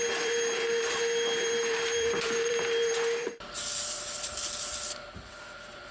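Shop vacuum running steadily with a high whine while its nozzle sucks dust and grit off a plastic fuel tank. It cuts off abruptly about three and a half seconds in. A short hiss follows, then the faint rubbing of a paper towel wiping the tank.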